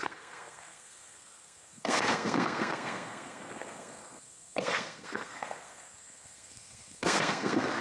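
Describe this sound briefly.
Six-shot 6-inch tiger-tail-to-break firework cake firing.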